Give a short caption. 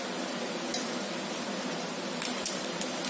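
Scissors snipping the stalks off wet Malabar spinach leaves, with the leaves being handled on a wooden chopping board: a scattering of sharp, irregularly spaced clicks.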